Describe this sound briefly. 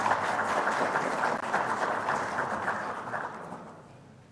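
Audience applause.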